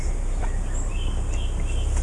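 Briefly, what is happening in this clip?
Outdoor ambience: a steady low wind rumble on the microphone.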